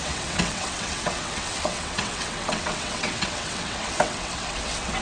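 Chopped onion and garlic sizzling in olive oil in a stainless steel pot, stirred with a wooden spoon that gives scattered light clicks and scrapes against the pot.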